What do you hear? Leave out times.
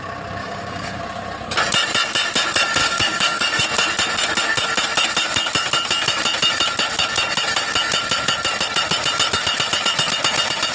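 DDIPL DD950B crash barrier post driver's hammer pounding a guardrail post into the ground with rapid, even blows over the machine's running engine.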